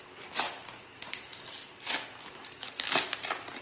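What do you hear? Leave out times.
A shipping envelope being torn open and handled by hand: crinkling and tearing with sharp crackles at irregular moments.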